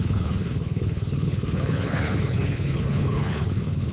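Motorcycle engine running with a fast, steady rumbling beat. A voice calls out briefly about two seconds in.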